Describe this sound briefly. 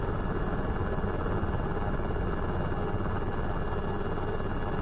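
Helicopter in flight, running steadily: a dense, even rotor and engine noise with thin, steady high-pitched whines over it.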